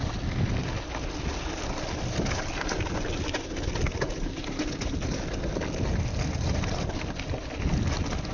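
Wind buffeting an action camera's microphone while a Specialized Crave SL single-speed mountain bike descends a rocky dirt trail, with tyres crunching over stones and many short clicks and rattles from the bike over the rough ground.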